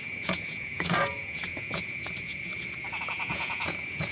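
Night chorus of insects with a steady high buzz, and frogs calling in quick rattling pulse trains, one near the start and a longer one in the second half. A sharp knock about a second in.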